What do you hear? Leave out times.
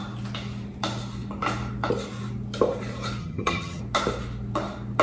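A spoon scraping and knocking inside a saucepan as thick rice pudding is emptied into a serving dish.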